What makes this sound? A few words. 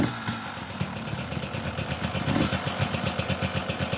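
dirt bike engine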